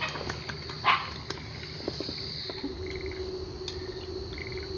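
Outdoor ambience of insects trilling steadily, with a few short pulsed chirping calls and a low steady hum joining about halfway through. A single sharp hand clap at the very start.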